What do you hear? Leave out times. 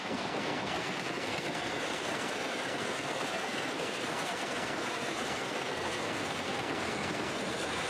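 Amtrak Downeaster passenger train passing close by, its wheels clicking over the rail joints.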